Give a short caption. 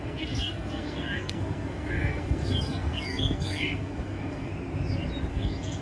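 A wild starling sings in a rapid run of short chirps, squeaks and squawks, call after call.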